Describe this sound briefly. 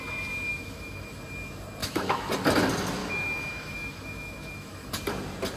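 Combined metal detector and checkweigher conveyor line running.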